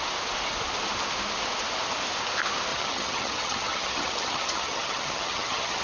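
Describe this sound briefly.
Heavy downpour of rain, a steady dense hiss.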